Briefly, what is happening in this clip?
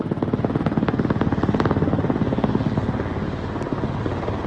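Helicopter flying overhead with a load slung on a long line, its rotor beating and turbine running.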